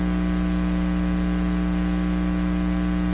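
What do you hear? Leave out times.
Steady electrical buzzing hum with a faint hiss, a soundtrack that carries only noise.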